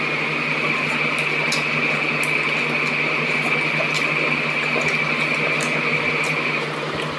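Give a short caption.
Close-up eating sounds of rice and fish curry eaten by hand: chewing, wet squishes and small lip-smack clicks scattered throughout, over a steady low hum.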